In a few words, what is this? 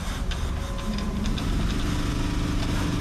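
lathe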